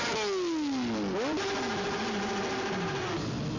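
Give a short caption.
Several motorcycle engines revving, their pitch climbing and falling again and again as the throttles are blipped.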